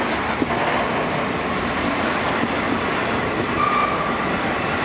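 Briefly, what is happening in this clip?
A train of empty freight wagons, boxcars and grain hoppers, rolling steadily past close by: a constant rumble and clatter of steel wheels on the rails, with faint high squealing notes now and then.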